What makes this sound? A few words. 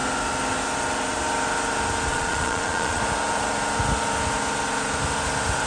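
car wash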